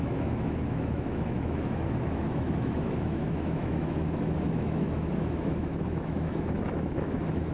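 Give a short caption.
Passenger boat's engine running steadily at cruising speed, a constant low drone, with the wake water rushing along the hull and wind on the microphone.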